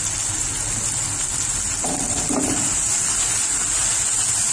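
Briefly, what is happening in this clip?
Onions and tomatoes frying in oil in a metal pan, with a steady high sizzle.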